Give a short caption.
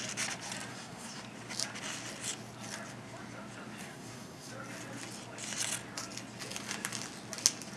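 Paper crinkling and rustling with short scrapes and tearing as a knife trims fat and silver skin off a deer hindquarter and the strips are pulled away by hand.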